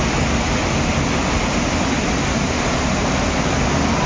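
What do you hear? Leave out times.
Steady rush of a waterfall's falling water.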